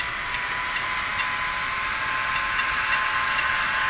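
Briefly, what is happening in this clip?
HO-scale PCC streetcar model running on its track.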